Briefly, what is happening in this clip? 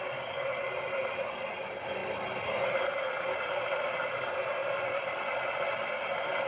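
Blade sharpening machine running: its electric motor drives an abrasive grinding wheel along the edge of a long plastic-granulator blade, throwing sparks. The grinding noise is steady throughout, with one steady tone running through it.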